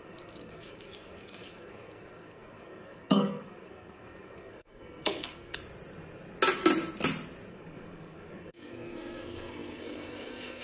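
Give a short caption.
Metal clinks and clanks of an aluminium pressure cooker and its lid being handled.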